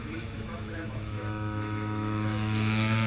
Silverstone Circuit, Towcester, UK - british motorcycle grand prix ... 2021
moto three free practice three ... copse corner ... dpa 4060s to MixPre3 ...